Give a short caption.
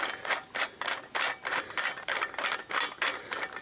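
Redcamp high-carbon steel folding shovel's locking collar being turned by hand at the blade hinge to lock the head in place: a quick, irregular run of small metal clicks.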